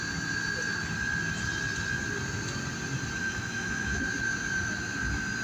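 Small USB-rechargeable neck fan running, its motor giving a steady thin whine over a hiss of blown air. A sharp click comes near the end.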